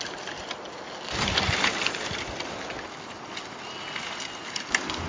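Footsteps and crackling rustle of dry grass and brush as people walk down a trail carrying bundles of firewood sticks, with a louder scraping rustle for about a second a second in and a sharp snap near the end.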